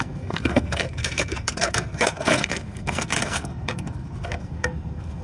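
Metal camping cookware handled by hand: a quick run of clicks and rattles as the nested pot and lid come out of their bag, then a few separate metal clinks that ring briefly as the pan and its folding wire handles are handled.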